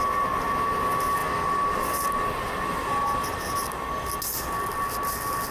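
Washington Metro train running along the station platform and pulling away, a steady rumble with a constant high-pitched whine, easing slightly in the second half.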